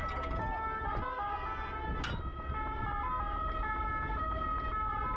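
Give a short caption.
Two-tone emergency sirens sounding in steadily alternating notes over a constant rumble of wind on the microphone.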